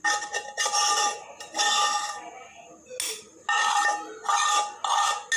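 Stone pestle working mashed grilled eggplant in a granite mortar: about seven separate strokes, each a short, wet knock with a slight ring, and one sharper click about three seconds in.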